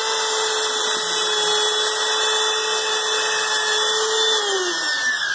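Dremel mini rotary tool with a small sanding drum running at a steady high speed, then switched off near the end and winding down with a falling pitch.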